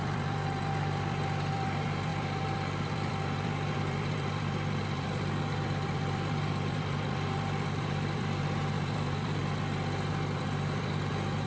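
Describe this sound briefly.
John Deere 5065E tractor's three-cylinder diesel engine running steadily while the tractor is driven, heard from the operator's seat, with a thin steady whine over the low engine note.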